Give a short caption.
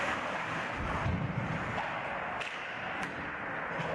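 Ice hockey game noise from beside the net.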